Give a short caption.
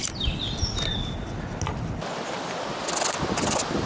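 A few sharp clicks.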